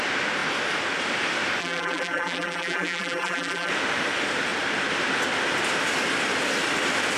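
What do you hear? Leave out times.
Freight train of tank wagons rolling past behind its locomotive, a steady rumble of wheels on rails that grows gradually louder.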